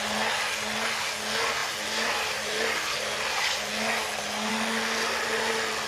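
Electric hand blender running steadily with a constant motor hum, churning down in a thick pot of haleem to mash the cooked lentils, wheat and meat into a stringy, smooth paste.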